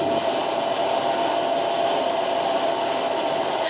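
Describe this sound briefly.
2100-watt Electrolux UltraFlex canister vacuum cleaner motor running with a steady whine.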